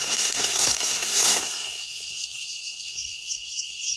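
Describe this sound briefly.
Insects calling: a steady high trill.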